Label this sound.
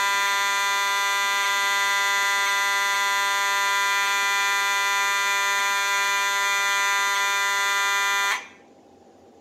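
fire alarm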